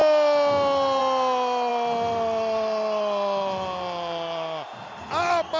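Sports commentator's long drawn-out goal shout: one held vowel, the end of the scoring team's name 'Marreco', slowly falling in pitch for about five seconds before it breaks off. Brief speech follows near the end.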